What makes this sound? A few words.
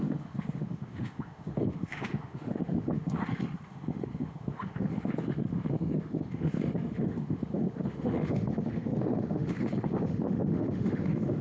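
wind and water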